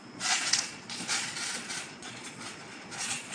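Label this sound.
trampoline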